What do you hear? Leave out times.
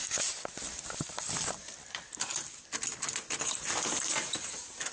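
Handling noise from a handheld camera being carried along.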